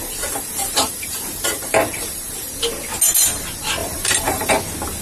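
Metal spoon scraping and clinking against a small black kadhai while sugar is stirred as it melts, in scattered knocks, with a louder clatter a little past three seconds in.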